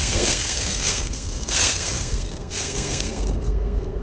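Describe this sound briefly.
A thin plastic bag crinkling and rustling in repeated spells as a hand rummages in it and unwraps a pastry, over a steady low rumble.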